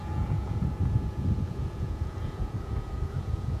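Gusty wind buffeting the microphone: a low rumble that rises and falls unevenly, with a faint steady high hum underneath.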